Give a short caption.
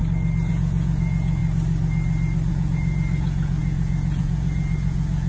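Heavy earthmoving machine's diesel engine running loud and steady, with a reversing alarm beeping at an even pace.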